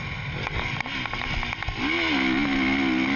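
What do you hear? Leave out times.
A KTM motocross bike's engine under hard riding, revving up and dropping off again and again as the throttle is opened and closed.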